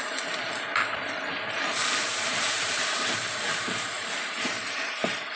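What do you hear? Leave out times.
Greens and cabbage frying in a hot stainless steel wok.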